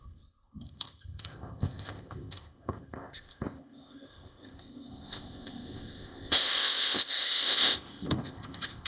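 Nitrogen gas hissing loudly out of a hydraulic breaker hammer's accumulator charging valve for about a second and a half, in two back-to-back spurts, as a pressure gauge fitting is pressed onto it to check the charge pressure. Small metallic clicks and taps from handling the brass fitting come before and after.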